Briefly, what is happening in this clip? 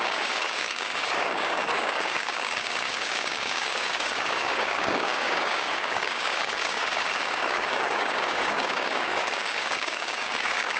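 Steady wind rush on the onboard camera's microphone, with the thin, constant whine of the Ranger 2000 FPV plane's electric motor and propeller in flight.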